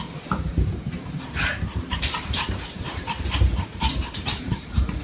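Small dog breathing in short, sharp huffs, with soft irregular thumps as it hops down carpeted stairs.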